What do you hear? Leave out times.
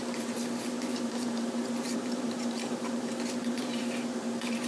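Scattered light clicks and taps of plastic bottles and test tubes being handled on a counter, over a faint steady hum.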